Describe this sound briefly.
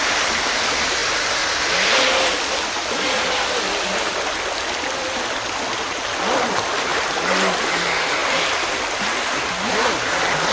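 Creek water rushing over a shallow rocky riffle, mixed with the running of a small RC jet boat's electric motor and jet drive.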